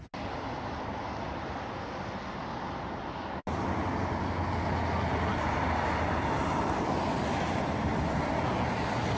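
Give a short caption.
Steady road traffic noise from passing cars on city streets.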